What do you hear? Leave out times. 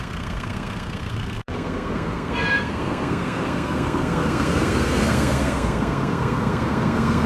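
An Alstom Citadis 403 tram passes close by.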